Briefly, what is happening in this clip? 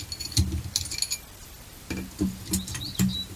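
Light metallic clicking and clinking of hand tools working a driveshaft bolt in a bench vise.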